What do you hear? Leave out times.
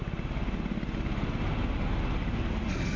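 H-60 Black Hawk-type helicopter landing and running on the ground.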